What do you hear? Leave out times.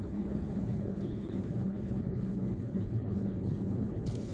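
Steady drone of a car's engine and tyres heard from inside the cabin while cruising.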